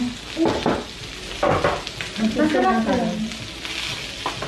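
Food sizzling on an electric tabletop teppanyaki griddle, with metal tongs clicking and knocking against the plate as pieces are turned. A short voice sound comes about halfway through.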